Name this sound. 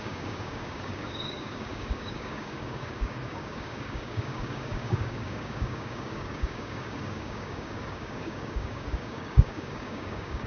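room tone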